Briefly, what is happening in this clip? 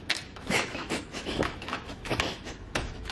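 A run of irregular sharp clicks and plastic crackles as an empty Fevikwik blister card is pushed and trodden about on floor tiles by a bare foot.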